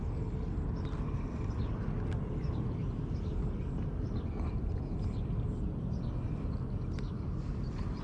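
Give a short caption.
Steady low rumble.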